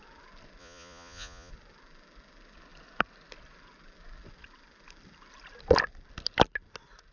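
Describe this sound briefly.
Sea water sloshing and lapping at a waterproof camera held at the surface, with irregular sharp splashes and pops as small waves slap against it.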